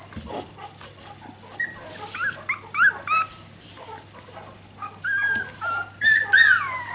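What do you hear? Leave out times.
Young Finnish Lapphund puppies whining and squeaking, with many short high calls that slide up and down in pitch, coming in clusters throughout.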